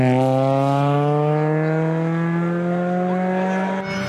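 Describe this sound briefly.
Citroën DS3 rally car's engine revving hard as it accelerates out of a bend.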